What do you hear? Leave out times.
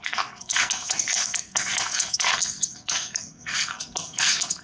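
Footsteps crunching through dry fallen leaves.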